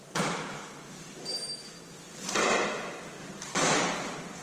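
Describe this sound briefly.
Sharp metal bangs and knocks on corrugated steel grain-bin wall panels as they are handled and fitted.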